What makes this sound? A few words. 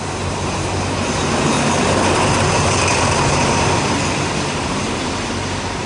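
train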